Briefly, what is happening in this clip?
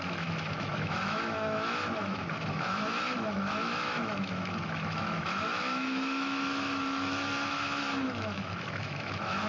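Rally car engine heard from inside the cockpit, driven hard on a dirt stage.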